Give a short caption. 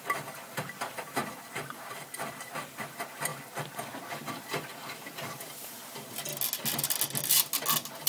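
Miele W 531 front-loading washing machine in its main wash: the drum motor hums while wet laundry tumbles and splashes in the turning drum, with a constant patter of small clicks and knocks.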